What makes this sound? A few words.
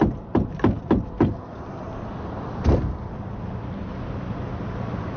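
boat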